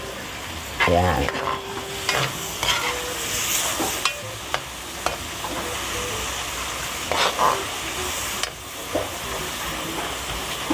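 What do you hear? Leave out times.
Sauté sizzling in a metal wok while a metal spatula stirs and scrapes mashed fermented tofu and black beans against the pan, in repeated short strokes.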